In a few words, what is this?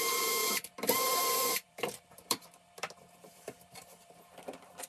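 power screwdriver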